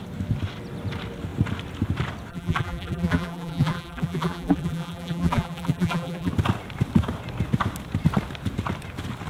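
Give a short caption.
Event horses galloping on grass, their hoofbeats thudding in a fast, regular rhythm.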